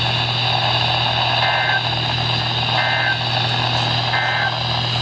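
NOAA weather radio receiver sounding the three short warbling data bursts of an Emergency Alert System end-of-message (SAME EOM) signal, about a second and a half apart, over steady radio hiss and hum.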